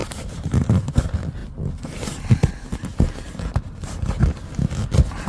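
Hand handling noise at a car's rear seat cushion: fingers rubbing and pressing against the seat and floor mat, with irregular soft knocks. The sharpest knock comes near the end.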